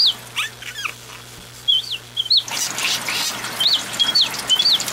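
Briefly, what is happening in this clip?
Small birds chirping in quick short phrases over a bed of trickling, running water, cut in short stretches with two brief silent gaps.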